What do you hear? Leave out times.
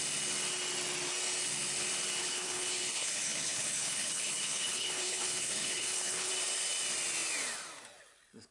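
Electric hand mixer running steadily at high speed, its twin beaters whipping cream stiff in a ceramic bowl.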